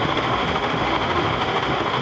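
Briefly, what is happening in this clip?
Automatic car wash heard from inside the car: spinning brushes and water spray beating on the windshield and body, with a steady high whine from the machine beneath. It gets louder and eases off in turns.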